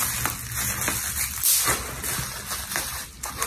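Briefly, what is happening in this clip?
Wrapping around a small makeup palette being handled, torn and crumpled by hand.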